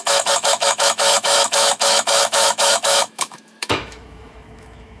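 Food processor running on a thick chocolate avocado pudding mixture, its motor noise beating rapidly and evenly at about seven pulses a second for about three seconds before it stops. A single click follows as the lid comes off.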